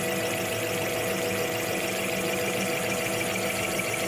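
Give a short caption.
Small DIY CNC lathe's spindle running at 400 RPM with a steady whine of several tones and a hiss while the tool faces a 3D-printed ABS part, throwing stringy chips.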